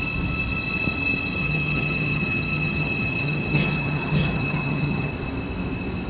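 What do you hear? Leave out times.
DB ICE 4 high-speed electric train pulling slowly out of the station: a steady high electric whine over the low rumble of the rolling wheels.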